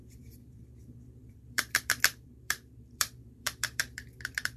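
Two plastic castanet toys, the Pedro and Nico castanets from Burger King's Rio 2 set, clacking shut as they are squeezed. Sharp clicks start about two seconds in, some single and some in quick clusters, and come thickest near the end.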